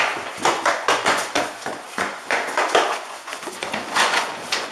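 Hurried running footsteps with camera handling and clothing rustle, an uneven run of sharp knocks and scuffs about three a second, from a person running with the camera.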